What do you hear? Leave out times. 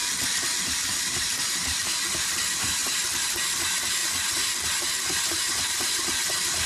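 LEGO Mindstorms EV3 crawler robot walking: its motors and plastic gear train whir and clatter steadily.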